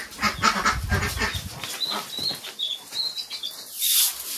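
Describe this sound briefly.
Pigs grunting while they move about a wet concrete pen.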